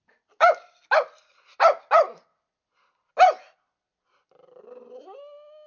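A small dog barking five short, sharp times, four in quick succession and one a little later, then making a quieter, drawn-out whining vocal sound that steps up in pitch near the end.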